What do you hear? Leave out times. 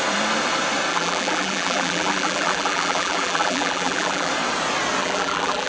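MAP gas hand torch burning with a steady hiss, its flame heating an aluminum intercooler tube for low-temperature aluminum brazing.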